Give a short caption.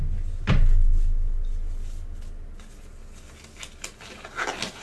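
Trading-card packaging being torn open and crinkled by hand: irregular tearing and crackling of wrappers and box. A couple of heavy thumps are handled against the table or microphone.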